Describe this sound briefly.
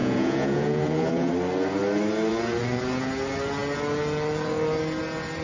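KTM 300 XC two-stroke motorcycle engine doing a dyno power run, revving up under load, its pitch rising steadily through the rev range.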